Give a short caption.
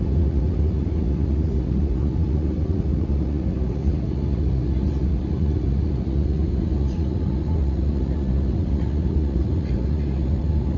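Airbus A320neo cabin noise in the climb after takeoff: a steady low rumble of engines and airflow, heard inside the cabin from a window seat by the wing.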